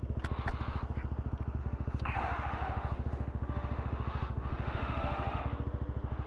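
Motorcycle engine idling steadily in neutral with an even, fast beat. Stretches of hiss come and go as traffic passes on the wet road.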